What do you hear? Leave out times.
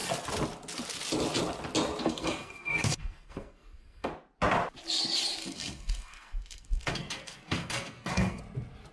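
Kitchen handling of a frozen pizza and a wire oven rack.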